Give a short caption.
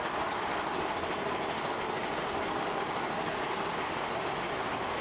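Big Thunder Mountain Railroad mine train being hauled up a chain lift hill: steady mechanical clatter of the lift chain, with the anti-rollback pawls clicking along the ratchet track.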